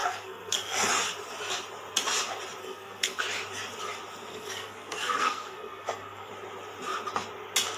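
Spatula stirring and scraping grated carrots cooking in thickened milk in a nonstick frying pan, with irregular scrapes about once a second and a few sharp clicks against the pan. A steady low hum runs underneath.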